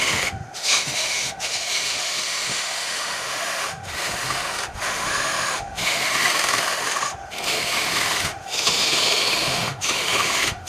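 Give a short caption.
A turning tool cutting into a spinning glued-up wooden blank on a lathe.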